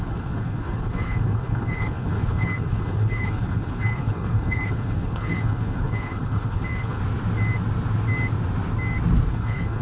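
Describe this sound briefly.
Steady road and engine noise inside a car's cabin at highway speed.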